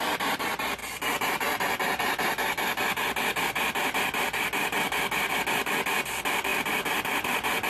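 Spirit box sweeping through radio stations: a steady hiss of static chopped into a rapid, even pulse about ten times a second, growing a little louder about a second in.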